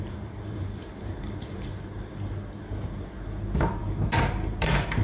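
Homemade sugar-and-hand-soap slime being pressed and squeezed by hand: faint handling at first, then four squelching crackles about half a second apart near the end.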